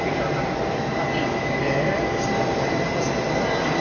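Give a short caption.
Steady mechanical running of label-printing machinery under the chatter of a crowd.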